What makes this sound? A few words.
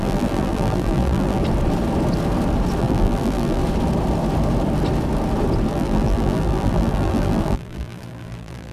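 rain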